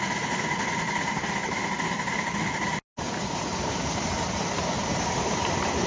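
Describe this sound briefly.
Miniature vertical-boiler steam locomotive running along the track with its riding car: a steady mechanical rumble of the engine and wheels on rail, carrying a constant high ringing tone.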